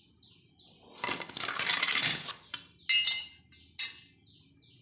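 Stainless steel plate of cooked ragi thatte idli being set into a vessel of water: a scraping metal-on-metal rattle, then two ringing clinks about a second apart.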